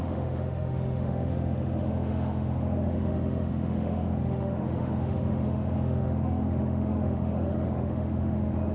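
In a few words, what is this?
ship engine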